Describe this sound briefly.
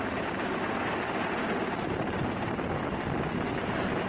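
Helicopter turbines and rotors running on a ship's flight deck, a loud steady noise with a thin high whine.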